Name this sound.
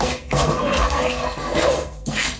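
stirring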